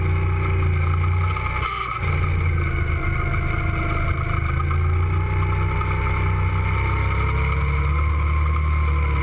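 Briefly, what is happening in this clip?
Go-kart motors running flat out on a track, their pitch rising and falling as the karts speed up and slow through the corners, over a steady low rumble.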